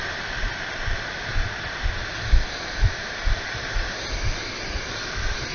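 Whitewater river rushing steadily over rapids, with low thumps about twice a second from the camera being carried at a walk.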